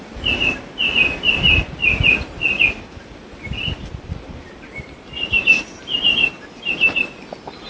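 A small bird singing: two phrases of quick, repeated high chirping notes, one starting about half a second in and another around five and a half seconds in, over faint outdoor background noise.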